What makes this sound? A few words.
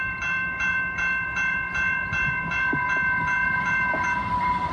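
crossing bell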